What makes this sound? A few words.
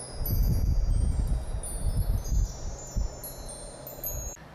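chime effect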